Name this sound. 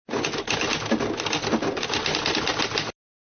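typewriter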